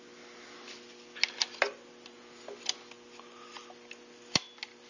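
A handful of sharp clicks and taps from a handheld clamp meter being handled and clipped onto a wire, over a faint steady electrical hum.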